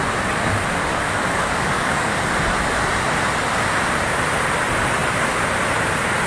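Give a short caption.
Floodwater rushing and churning in a loud, steady rush.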